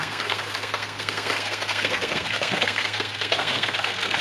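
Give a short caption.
Petrol-engine concrete needle vibrator running steadily during concrete placement: a constant low engine hum under a dense, crackly noise.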